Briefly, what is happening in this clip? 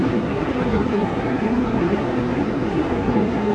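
Steady, loud drone of a spray booth's ventilation, with a constant low hum.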